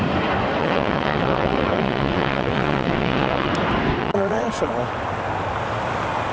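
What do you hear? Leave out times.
Jet engine noise of a twin-engine airliner climbing away after takeoff: a loud, steady rush.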